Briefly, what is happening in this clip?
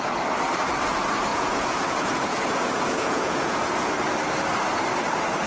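Heavy tractor-trailer trucks passing close by in a turn: diesel engines running, with the rattle and clatter of container trailers and empty skeletal chassis rolling past.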